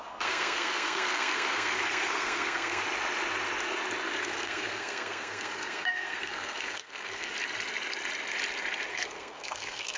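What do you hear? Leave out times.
Cooking pot on the stove.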